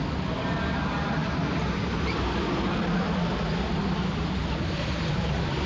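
Steady city road traffic: engines of cars and motorbikes running along a busy street, with no single vehicle standing out.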